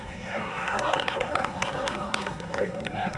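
Voices shouting and calling out across a soccer field during play, in short rising and falling calls, with several sharp knocks about one to two and a half seconds in.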